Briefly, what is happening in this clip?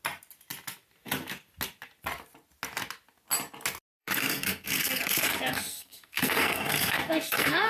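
Beyblade spinning tops clattering and clicking against each other and a plastic tray as they are gathered up by hand.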